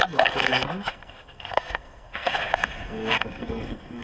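A person's voice speaking indistinctly in short bursts, with a few sharp clicks in between.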